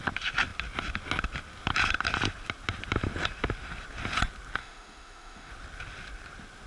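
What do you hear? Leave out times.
Steady rush of a shallow rocky stream, with close rustling and knocking as a fly rod and line are handled next to the microphone.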